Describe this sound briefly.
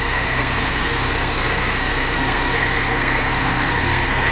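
Mobile crane's engine running steadily under load as it lifts a shipping container.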